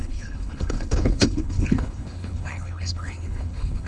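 Truck engine idling with a low hum, with a sharp click and knocks about a second in as the cab door is unlatched and opened; the hum fades after about three seconds.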